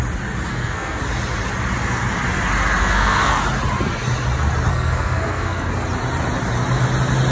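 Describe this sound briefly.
Jeeps driving in convoy.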